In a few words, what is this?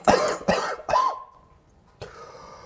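cough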